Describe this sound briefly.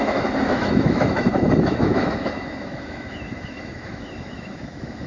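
Empty coal hopper wagons rolling past, their wheels clacking over the rail joints.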